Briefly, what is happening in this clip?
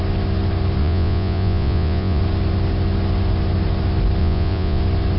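Steady machine-like hum: a low drone with several steady tones above it over an even hiss, unchanging throughout.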